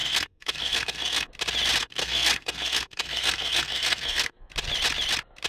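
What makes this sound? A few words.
trampoline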